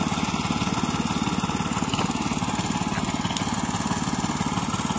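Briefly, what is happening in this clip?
Small engine of a water pump running steadily at one constant speed, drawing water out of the pond through its hose.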